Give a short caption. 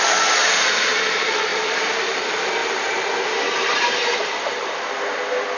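NS DM '90 diesel railcar approaching and growing steadily louder.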